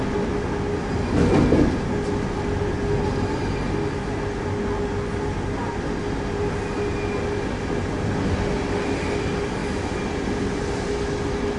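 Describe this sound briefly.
A train running on the rails, heard from its driver's cab.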